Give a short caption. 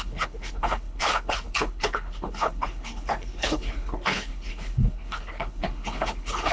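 Small foam ink blending tool dabbed and rubbed along the edges of a paper planner page, distressing it with ink.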